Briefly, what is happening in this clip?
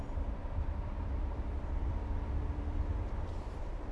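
2016 Chevrolet Corvette Stingray Z51's 6.2-litre LT1 V8 accelerating, heard from inside the cabin: a deep rumble that grows louder.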